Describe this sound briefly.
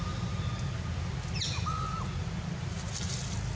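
Outdoor ambience with a steady low wind rumble on the microphone.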